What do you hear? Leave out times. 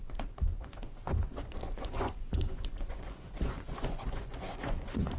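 Old leather linesman work boots being trampled and crushed under cowboy boots on a wooden floor: the leather crumpling and rustling, with repeated sharp heel knocks on the boards throughout.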